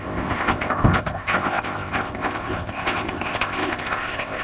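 Small wooden outrigger fishing boat under way: a steady low engine drone underneath, with water splashing and slapping against the hull in irregular bursts.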